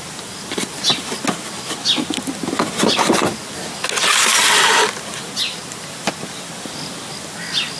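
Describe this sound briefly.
Silver cardboard retail box of an Aiwa HS-PX1000 cassette player being handled: a run of light knocks and taps.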